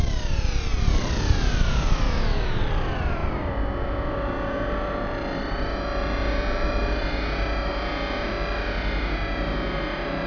Sound effects > Other
Deep Space Resonance
A deep, low-frequency drone with sub-bass resonance, evoking the hum of a massive spaceship engine or the ominous presence of unknown cosmic forces. Perfect for sci-fi atmospheres, space exploration, or suspenseful futuristic settings. Effects recorded from the field. Recording gear-Tascam Portacapture x8 and Microphone - RØDE NTG5 Native Instruments Kontakt 8 REAPER DAW - audio processing
ambient, dark, drone, energy, sci-fi, spaceship, sub-bass, tension